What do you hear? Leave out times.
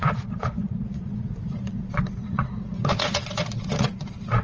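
A deck of oracle cards being shuffled and handled by hand: irregular spells of cards sliding, riffling and clicking against each other, over a faint steady hum.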